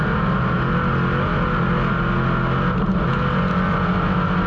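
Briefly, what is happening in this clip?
Street stock race car's engine heard from inside the cockpit, running hard at fairly steady revs through a dirt-track race.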